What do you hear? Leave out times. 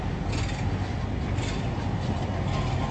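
Long freight train of car-carrier wagons rolling slowly through a station: a steady rumble of steel wheels on the rails, with occasional sharp clicks.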